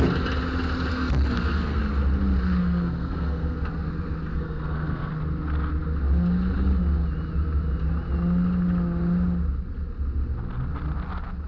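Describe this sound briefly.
Ford Falcon's straight-six engine revving hard with tyre noise during a burnout, heard from a camera mounted on the car. It starts with a loud burst.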